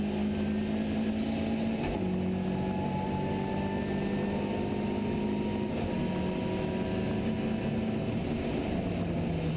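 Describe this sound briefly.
Ford Escort Mk1's Zetec four-cylinder engine under hard track driving, heard on board.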